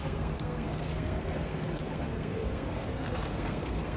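Steady street traffic noise with a low hum that stops shortly before the end.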